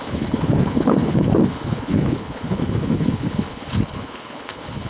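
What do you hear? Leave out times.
Dusk insect chorus.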